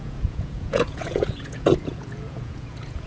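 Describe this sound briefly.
Hands and arms squelching and sloshing through wet mud and water while groping for eels in a flooded mud hole.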